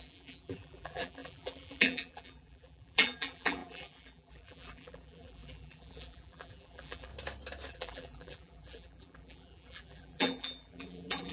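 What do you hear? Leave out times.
Handling noises from a full-face respirator mask and its corrugated rubber breathing hose with a metal fitting: scattered sharp clicks and knocks with a few short rustles, in irregular clusters.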